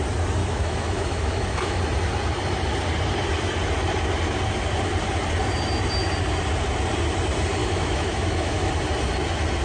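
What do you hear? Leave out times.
KiHa 183 diesel railcar set running slowly on the approach into a station: a steady low rumble from its engines and running gear.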